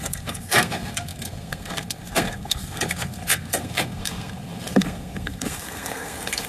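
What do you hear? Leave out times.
Camping gear being handled while a tent is taken down: scattered light metallic clinks, clicks and knocks with rustling in between.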